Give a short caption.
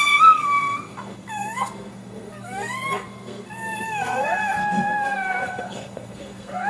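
Newborn pit bull (American Staffordshire Terrier) puppy crying.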